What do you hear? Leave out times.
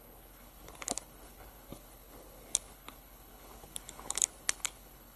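Clear plastic bag around a plastic model-kit sprue crinkling as it is handled and turned.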